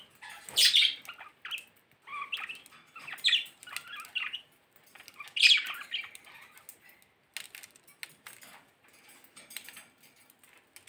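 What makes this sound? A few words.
budgerigar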